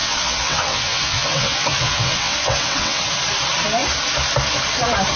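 Pork, mushrooms and vegetables sizzling steadily in a nonstick wok with sauce in the pan, while a spatula stirs and tosses them.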